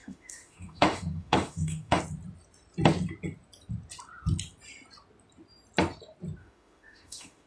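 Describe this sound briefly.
Close-up eating sounds: scattered wet mouth clicks, chewing and lip smacks as rice and curry are eaten by hand from steel plates.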